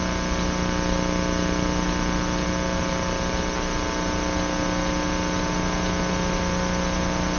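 Steady electrical hum with many overtones over a faint hiss, unchanging throughout: the background noise of an archival film transfer that has no soundtrack of its own.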